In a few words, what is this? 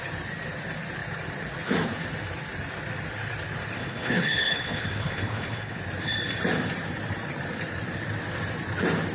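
production line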